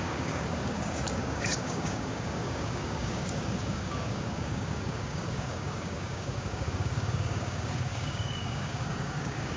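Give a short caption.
Steady low rumbling outdoor background noise.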